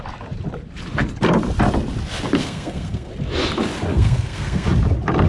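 Small fishing boat at sea: wind on the microphone and water noise, with a few irregular knocks and thumps on the boat.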